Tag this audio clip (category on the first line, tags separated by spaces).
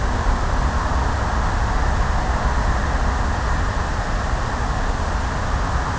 Soundscapes > Nature
phenological-recording meadow field-recording soundscape alice-holt-forest nature natural-soundscape raspberry-pi